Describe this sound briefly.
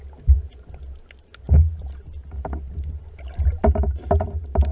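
Water sloshing and rumbling around an underwater camera held at the surface, with many clicks and knocks as a speared fish is handled on the spear shaft.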